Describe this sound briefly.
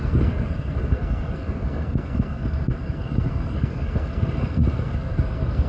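Low outdoor rumble with several short, soft thumps scattered through it, typical of wind buffeting a phone's microphone.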